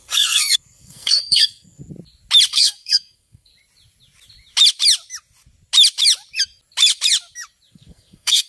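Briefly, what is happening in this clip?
Indian ringneck parakeets giving loud, shrill screeching calls, each a quick string of short notes.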